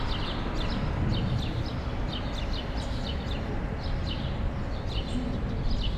Del Buen Pastor Plaza, Donostia, Gipuzkoa, Espagne - Buen Pastor
Buen Pastor square
Captation ZOOM H6
Euskadi, España, 26 May 2022